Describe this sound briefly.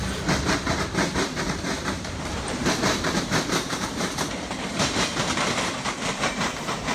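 Freight train passing.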